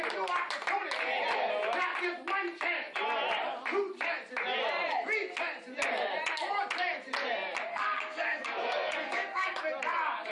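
Church congregation clapping by hand, in irregular claps, while several voices call out over it.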